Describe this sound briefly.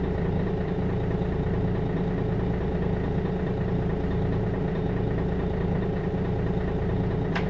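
Mercedes-Benz O530G Citaro articulated bus engine running steadily at an even speed with a low, regular throb.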